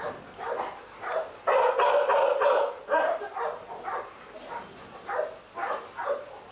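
Dog barking repeatedly, about two barks a second, with a louder, denser flurry of barking about one to three seconds in.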